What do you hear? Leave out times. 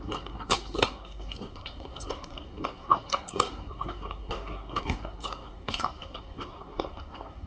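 Close-miked chewing of stewed goat head meat, eaten with the fingers: wet mouth noises with many sharp smacks and clicks.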